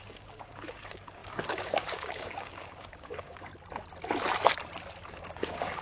Croissy-Sur-Seine, France - River Seine
Recording of the quiet river Seine near the Bougival sluice.